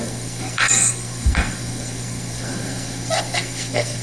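A sharp clink of glass about a second in, with a brief high ring, then a softer knock and a few faint ticks: a glass microscope slide and cover glass being handled.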